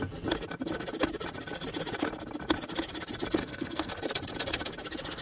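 Coping saw cutting through a small piece of wood by hand: a continuous rasp of quick back-and-forth strokes, cutting off suddenly at the end.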